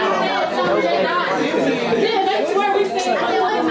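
Several people chattering at once, voices overlapping with no single clear speaker.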